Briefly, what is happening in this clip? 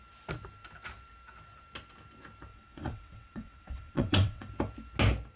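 White plastic end cap of an IKEA TUPPLUR roller blind being fitted onto its wall bracket.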